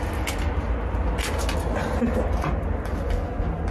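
Steady low rumble of traffic from outside, with a few light clicks and taps of tarot cards being handled.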